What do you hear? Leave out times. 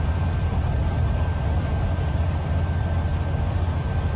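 Alexander Dennis Enviro 400 MMC double-decker bus cruising at speed, heard from inside the passenger saloon: a steady low drone of engine and road noise.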